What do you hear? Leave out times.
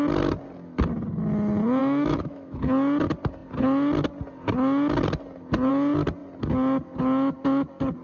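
Infiniti G37's VQ37VHR V6 through an aftermarket exhaust, revving in short bursts broken by abrupt silences.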